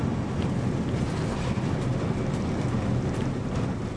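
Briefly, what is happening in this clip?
Cabin noise of a city route bus under way.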